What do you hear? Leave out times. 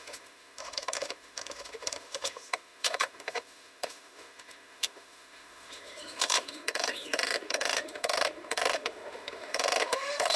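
A hammer tapping the electric planer's motor field core and plastic housing, in three runs of rapid strikes with quieter clicks and handling of parts between them.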